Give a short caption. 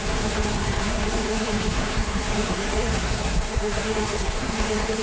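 DJI Mavic quadcopter's motors and propellers humming steadily in flight: a constant hum of several fixed tones over a hiss, holding the same pitch throughout.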